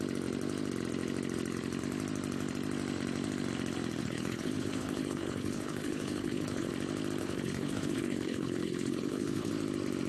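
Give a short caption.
Echo SRM-210 string trimmer's small two-stroke engine running at high revs.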